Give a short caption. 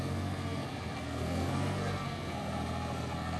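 Straight-piped Rolls-Royce engine of a tracked armoured vehicle running under load as it drives off, revved up and down again and again.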